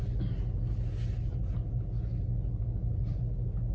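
A steady low hum, with a few faint soft clicks and rustles of chewing and a paper napkin wiping the mouth over it.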